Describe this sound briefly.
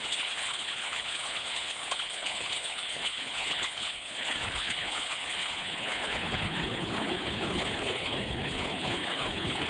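Hailstorm with heavy rain pelting down: a dense, steady clatter of countless small impacts.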